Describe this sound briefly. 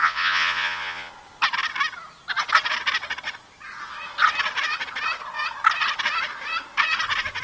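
Wild turkey gobbling over and over.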